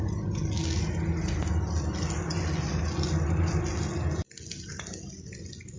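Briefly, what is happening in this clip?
Egg dosa cooking on a hot tawa: faint sizzling with scattered light clicks and clinks, over a steady low hum.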